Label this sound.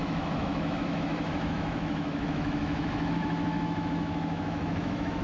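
tractor engine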